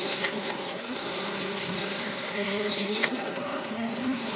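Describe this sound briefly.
Small tank's water filter running: a steady motor hum under trickling, splashing water.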